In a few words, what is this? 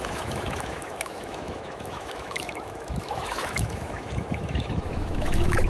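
river water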